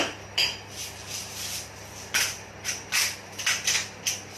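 Kitchen items being handled on a countertop: a string of short, sharp clicks and knocks at uneven intervals, as seasoning containers and utensils are picked up and set down.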